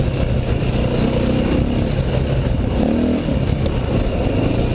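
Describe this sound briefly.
Enduro motorcycle engine running continuously as the bike rides a rough gravel trail, its note rising and falling with the throttle.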